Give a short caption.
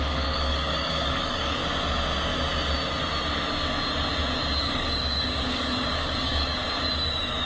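MiG-15 jet engine running: a high whine over a steady low rumble. The whine rises a little.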